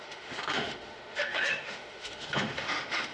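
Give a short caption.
A Jeep Wrangler TJ's plastic fan shroud and engine-driven fan with its fan clutch being worked out of the engine bay, scraping and rubbing against the radiator.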